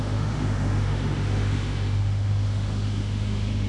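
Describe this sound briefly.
A motor vehicle's engine running near the house.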